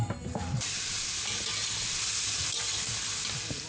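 Hands kneading and tossing raw chicken pieces in a spice marinade. A steady hissing, rustling noise starts suddenly about a second in.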